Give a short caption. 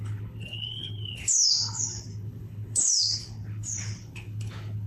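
Female white-eye (pleci) calling.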